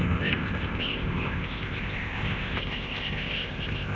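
Steady outdoor background noise, with wind rumbling low on the microphone and a few faint, short chirps.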